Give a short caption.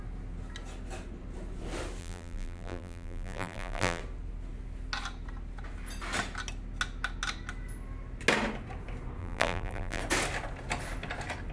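Scattered knocks, clicks and rattles of tools and compressor parts being handled, including the plastic cooling fan, over a steady low hum.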